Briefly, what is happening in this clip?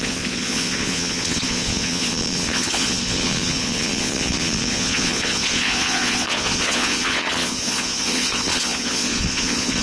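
Mountain bike rolling fast downhill on a dirt trail.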